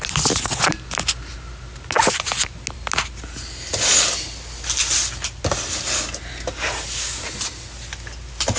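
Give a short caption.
Handling noise as a cardboard box of trading cards and other small items are moved on a tabletop.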